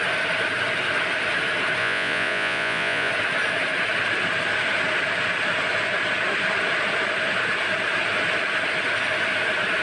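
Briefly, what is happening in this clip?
Needle loom machines weaving webbing belts, running steadily at speed: a continuous, even mechanical noise that does not change in pace or level.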